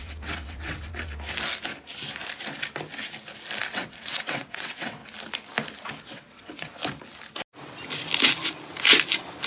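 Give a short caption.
Hands squishing, pressing and stretching slime, some of it filled with foam beads. It makes runs of crackling and sharp popping clicks, with softer squelching stretches between.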